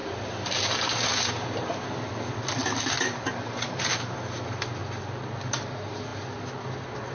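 Hands at work with dough: a cotton tea towel rustling as it is spread over a tray of dough balls, and a ball of yeast dough being pressed flat on a silicone mat. There are bursts of rustling about half a second in and again around two and a half seconds in, and a single light click about five and a half seconds in. A low steady hum runs underneath.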